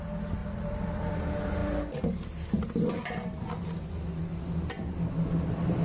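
A metal spatula stirring raw chicken pieces into masala in a large aluminium pot, scraping and knocking against the pot several times around the middle, with the food sizzling. A steady low hum runs underneath.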